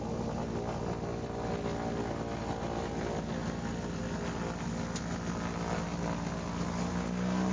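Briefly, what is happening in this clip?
Twin piston engines of a small propeller aircraft, heard from inside the cockpit, running steadily on the ground.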